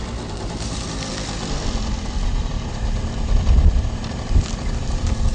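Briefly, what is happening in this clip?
Honda Giorno AF24 scooter's 50 cc two-stroke engine running while it is ridden, with wind buffeting the microphone.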